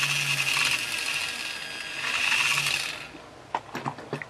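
Small electric drill boring a hole through a toy car's plastic chassis: a high whine that starts suddenly and runs for about three seconds, easing off and picking up again before it stops. Then a few light clicks and taps.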